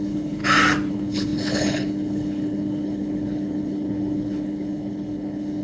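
Two short rasping rubs about half a second in, the first louder, over a steady low hum.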